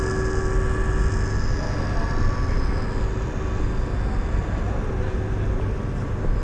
candelabrum, trg leona štuklja, maribor - light projector
4 April 2014, 23:40